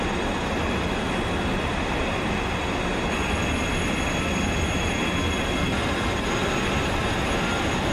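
Steady, even running noise of steel coil processing line machinery, with a few faint steady high-pitched tones above it.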